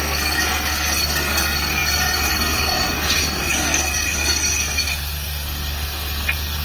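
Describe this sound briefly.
DTH borewell drilling rig and its air compressor running.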